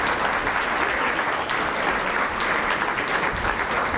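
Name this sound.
audience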